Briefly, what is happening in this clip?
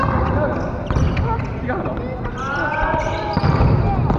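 Volleyball spiked at the net.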